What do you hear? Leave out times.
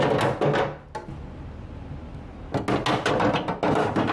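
Clear plastic refrigerator drawers and their inserts being handled and fitted together: bursts of hollow plastic clattering and knocking, separated by short pauses.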